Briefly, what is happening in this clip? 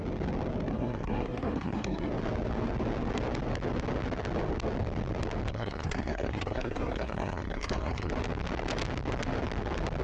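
Sport motorcycle engine running under the rider while moving through traffic.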